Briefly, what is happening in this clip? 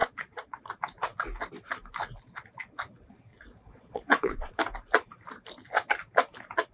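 Close-miked chewing with rapid, irregular wet mouth smacks and clicks, from someone eating sauce-coated seafood and enoki mushrooms.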